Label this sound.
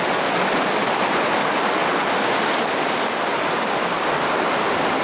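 river rapid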